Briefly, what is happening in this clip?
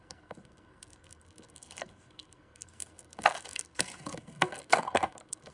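Costume jewelry clicking and jangling as a plastic-bead necklace is pulled out of a box of tangled jewelry.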